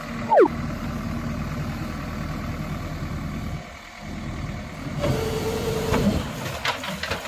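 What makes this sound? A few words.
backhoe loader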